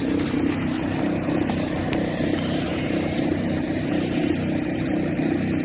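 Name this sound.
sprayer pump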